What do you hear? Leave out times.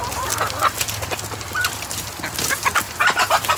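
Hens clucking on and off as they are fed scraps by hand.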